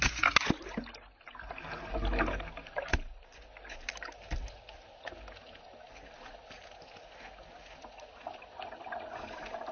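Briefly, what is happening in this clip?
River water sloshing and gurgling against a kayak.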